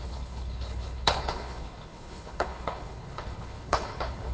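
Chalk writing on a chalkboard: a handful of sharp, irregular taps as the chalk strikes the board, with light scraping between strokes.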